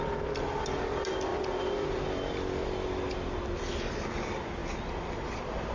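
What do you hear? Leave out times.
Eating sounds: grilled shrimp shells rubbing and crunching as they are handled and chewed.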